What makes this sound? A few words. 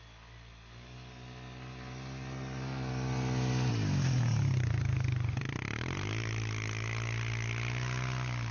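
ATV engine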